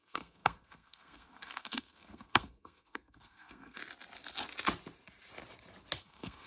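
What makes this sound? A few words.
packaging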